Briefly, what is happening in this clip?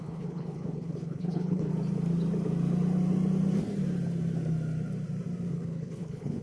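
Small motorbike's engine running while being ridden.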